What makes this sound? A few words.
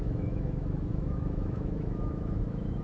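ambient rumble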